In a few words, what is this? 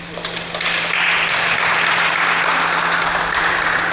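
applause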